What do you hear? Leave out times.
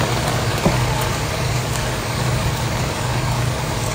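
Samosa filling of minced meat, onion and potato sizzling steadily in a frying pan.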